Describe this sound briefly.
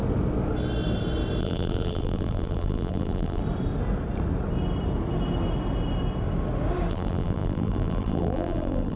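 Many motorcycle engines running together in a slow-moving procession, a steady rumble with a few engines revving up and dropping back at times.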